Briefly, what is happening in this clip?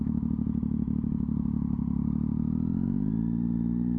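Triumph 675 inline-three engine with an aftermarket exhaust, accelerating hard through the gears.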